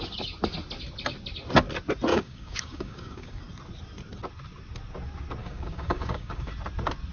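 Scattered clicks and clinks of a hand tool working at the bolts of a motorcycle's side fairing, the loudest two about one and a half and two seconds in. Birds chirp faintly.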